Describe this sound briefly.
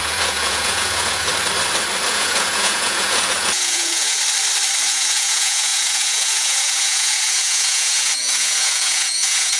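Makita XGT PB002G 40V cordless portable bandsaw cutting through quarter-inch steel channel with a freshly waxed but badly worn blade. It runs steadily.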